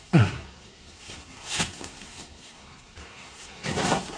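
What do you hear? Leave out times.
A handful of footsteps and scuffs with camera handling noise in a small, bare room.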